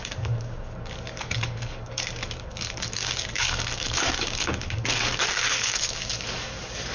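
Foil trading-card pack wrapper being torn open and crumpled by hand: an irregular run of crinkling rustles, loudest a little past the middle, dying away near the end.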